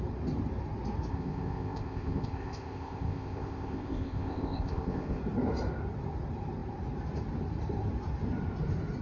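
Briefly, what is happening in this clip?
Rapid Marine Liner electric train running at speed, heard from inside the carriage: a steady low rumble with scattered light clicks.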